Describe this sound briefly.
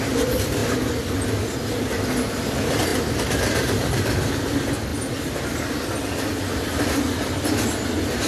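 CN freight train of double-stacked intermodal container cars passing close by: a loud, steady rumble of wheels on rail, with the clickety-clack of the wheels over rail joints.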